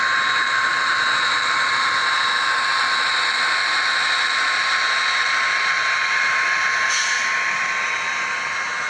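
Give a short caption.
HO-scale model train running on layout track: a steady whine from the locomotive motor and the wheels on the rails.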